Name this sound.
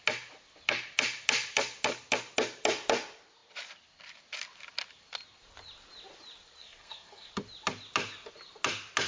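wood chopping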